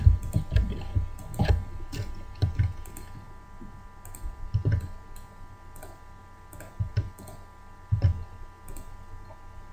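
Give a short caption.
Computer mouse clicking.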